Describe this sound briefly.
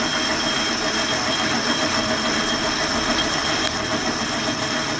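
Metal lathe turning a thick, hard steel bar, the cutting tool stripping off the outer skin: a steady machining noise with a hum and a high screech of tool on steel.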